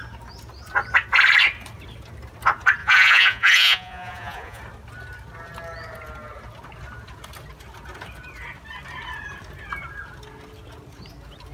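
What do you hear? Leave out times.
Coturnix quail crowing: three loud, harsh crows, each broken into quick pulses.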